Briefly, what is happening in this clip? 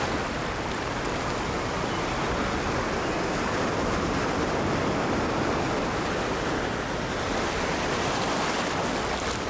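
Ocean surf.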